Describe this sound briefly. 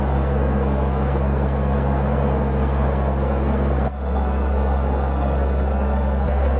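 C-130H Hercules turbine whine on the ramp, a steady high-pitched whine with fixed high tones.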